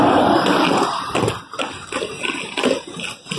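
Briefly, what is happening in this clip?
Roller skate wheels rolling over a concrete sidewalk.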